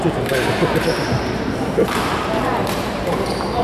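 Busy indoor badminton hall: many voices chattering in the background, sneakers squeaking briefly on the court floor, and one sharp smack about two seconds in, the sound of a racket striking a shuttlecock.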